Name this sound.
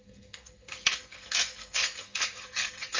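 seasoning shaker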